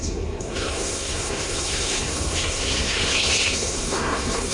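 Handheld shower head spraying water: a steady hiss that starts about a second in.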